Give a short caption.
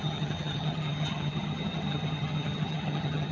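An 8060 combine harvester working through standing rice: a steady heavy engine drone with a constant high whine over it, getting slightly louder as the machine comes closer.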